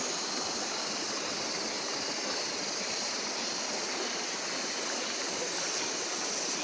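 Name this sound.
stream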